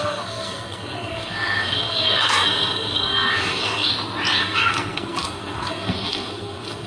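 Crows cawing repeatedly in the background, with thin clicks of fingers working rice on a steel plate and one louder ringing clink on the plate about two seconds in.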